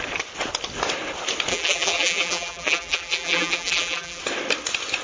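Footsteps crunching through dry leaves and twigs, with brush crackling against the player, an irregular run of short crunches and one sharper crack about two and a half seconds in.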